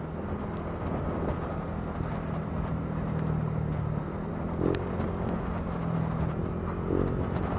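Motor scooter engine running steadily under way, with wind and road noise on the bike-mounted microphone. Two brief higher tones sound about four and a half seconds in and again about seven seconds in.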